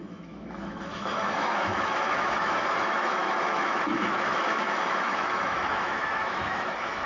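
Large theatre audience applauding. It swells in about half a second in, holds steady and eases slightly near the end.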